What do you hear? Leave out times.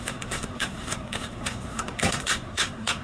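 Tarot cards being shuffled by hand: a run of light, irregular clicks and snaps of the cards.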